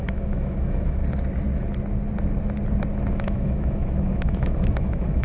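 Vehicle driving slowly off-road over a rough field, heard from inside the cab: a steady low engine and tyre rumble with scattered light clicks and rattles.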